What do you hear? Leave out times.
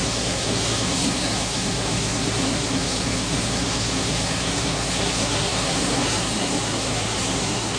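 A FIAT 640 tractor's diesel engine runs steadily at constant speed, driving a wheat thresher through its shaft. The thresher adds a steady whirring rush of machinery and straw.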